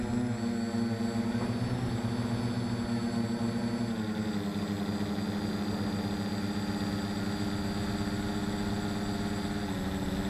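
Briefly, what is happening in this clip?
Tricopter's brushless motors and propellers whining steadily, heard from on board the craft.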